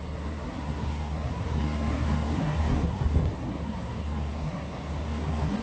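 Low, uneven outdoor background rumble with no siren tone yet.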